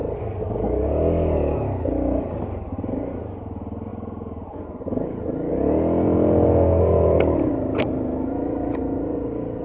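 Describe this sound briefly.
Off-road trail motorcycle engine revving up and down over and over as the bike is ridden along a rough, stony dirt track.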